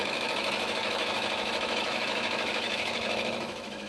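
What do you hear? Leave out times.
Milling machine cutting cast iron with a roughing end mill: a loud, harsh grinding chatter in runs broken by short gaps.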